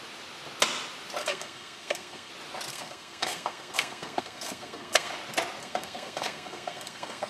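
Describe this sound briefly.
Irregular clicks, taps and clinks of metal and plastic parts and tools being handled in a car's engine bay, with a few sharper knocks that ring briefly, over a steady hiss.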